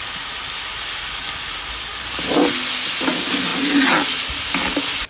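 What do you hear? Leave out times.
Chopped onion sizzling as it fries in hot fat in a large aluminium pan.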